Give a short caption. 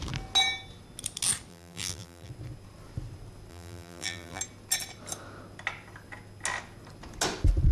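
Irregular metallic clinks, taps and clanks of a crash cage brace and a long bolt being handled and fitted into a motorcycle's frame mount, some with a brief ring.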